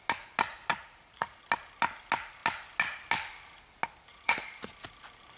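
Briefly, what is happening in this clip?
Batoning fatwood: a wooden baton striking the spine of a large knife driven into the wood on a stump.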